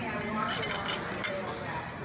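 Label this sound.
cutlery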